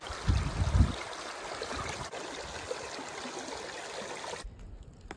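Steady rushing of a mountain stream, with a few low thumps about half a second in. It cuts off abruptly near the end, leaving a low rumble and a few faint clicks.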